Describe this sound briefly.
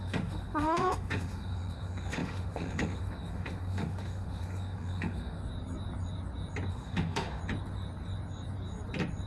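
Backyard hens in their coop.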